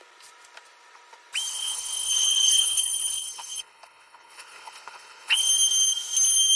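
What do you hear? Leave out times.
Cordless trim router running with a high, steady whine as it cuts a slot through the wall of a polyethylene plastic barrel, in four stretches with short pauses between them.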